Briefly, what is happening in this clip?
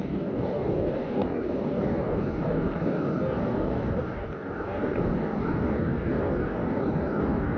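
Whitewater rapids rushing loudly and steadily around a kayak, heard close up as it runs a steep boulder rapid.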